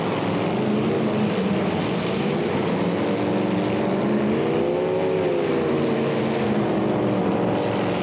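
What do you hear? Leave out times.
Demolition derby cars' engines running hard through open exhaust stacks, revving up and down again and again, several at once.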